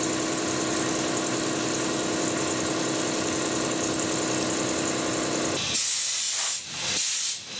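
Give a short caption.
A CNC machining center's spindle runs a six-flute 80 mm shell mill cutting a steel wall under flood coolant, making a steady loud hiss of coolant spray and cutting.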